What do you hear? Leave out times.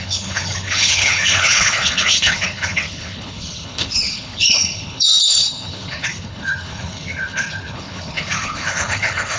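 Dollarbirds calling.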